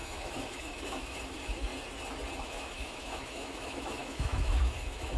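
Vertical sawmill band saw running and cutting through a thick timber beam: a steady hiss with a high ringing tone, and a few heavy low thumps near the end.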